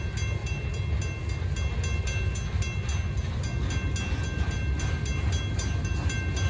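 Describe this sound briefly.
Freight cars of a manifest train rolling through a grade crossing: a steady low rumble of wheels on rail.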